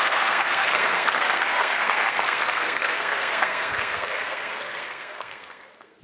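Stand-up comedy audience applauding after a punchline, fading out near the end.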